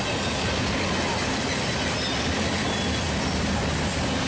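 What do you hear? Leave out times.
Freight train cars rolling past on the rails: a steady, loud rolling noise of steel wheels on track, with thin high-pitched wheel squeal coming and going.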